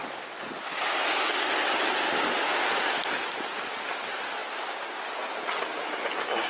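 Small sea wave breaking and washing up a sandy beach: a hiss that swells about half a second in and dies away over the next few seconds. A sharp click in the middle and a few faint knocks near the end.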